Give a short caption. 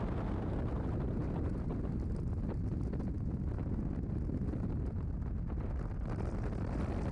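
Loud, steady rush of freefall wind buffeting the camera's microphone during a skydive.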